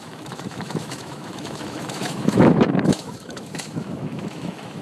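A bicycle rolling fast down a dirt trail: tyre noise, rattling over bumps, and wind on the microphone. A louder rough burst comes about two and a half seconds in and lasts about half a second.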